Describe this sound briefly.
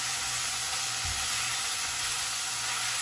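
Taro leaves and tomatoes sizzling steadily as they fry in a stainless steel pan, stirred with a spatula.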